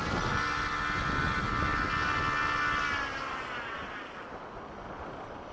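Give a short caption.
Freewing F-22 RC jet's 90mm electric ducted fan on a 6S power setup whining as it makes a pass.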